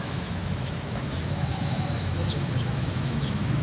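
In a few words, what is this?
chirping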